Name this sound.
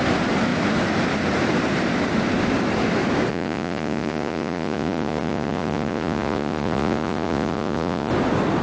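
ocean surf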